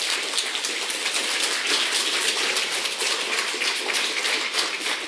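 Audience applauding: a dense, even patter of many hands clapping that begins to die down near the end.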